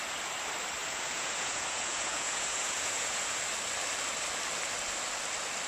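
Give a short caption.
Shallow stream rushing in small white cascades over stepped rock ledges: a steady, unbroken rush of water.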